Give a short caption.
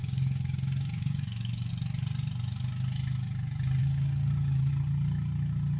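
An engine running steadily, a low drone whose pitch rises and falls slightly.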